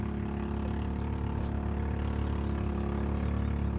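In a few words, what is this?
engine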